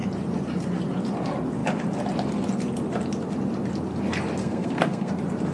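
Doberman licking and chewing a whole raw chicken in a glass bowl: wet smacking and lapping, with a sharp click every second or two.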